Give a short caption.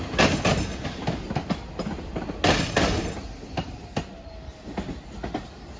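Pullman-Standard R46 subway train rolling past, steel wheels clicking over the rail joints in a quick, uneven clatter.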